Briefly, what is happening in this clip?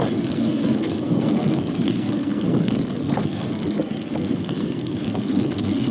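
Bicycle riding over a dirt forest trail: a steady rumble of tyres on the rough ground, with frequent rattles and knocks from the bike jolting over bumps.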